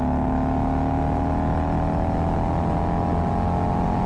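Harley-Davidson Road Glide's V-twin engine running steadily at highway cruise, heard from the rider's seat over wind rush. Its pitch sags very slightly as the throttle eases.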